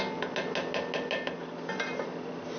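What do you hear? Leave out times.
Hard kitchen utensils and cookware clinking: one sharp click.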